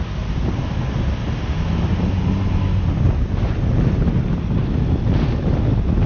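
Wind buffeting the microphone of a camera on a moving vehicle, over a low road and engine rumble. It gets a little louder over the first couple of seconds.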